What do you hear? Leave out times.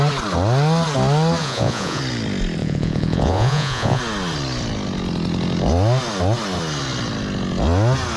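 Stihl chainsaw revving up and down in repeated short bursts, each a rise and fall in pitch, as it cuts through coconut palm fronds at the crown of the tree.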